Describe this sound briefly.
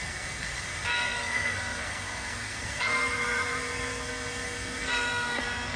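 Steady splashing of a nearby fountain.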